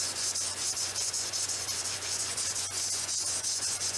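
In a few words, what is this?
knife sharpening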